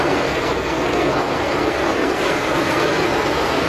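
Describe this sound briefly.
Steady outdoor traffic and street noise.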